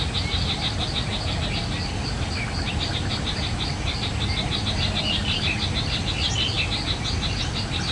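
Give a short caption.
Tropical forest ambience.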